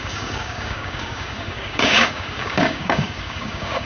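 A ladle scraping and knocking against a large aluminium cooking pot as cooked rice is turned: a short scrape about two seconds in, then two sharp knocks close together.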